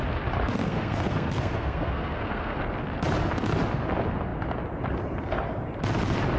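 Aerial fireworks shells bursting in quick succession, a dense run of bangs and crackles over a continuous low rumble. Sharper, louder bursts come about three seconds in and again near the end.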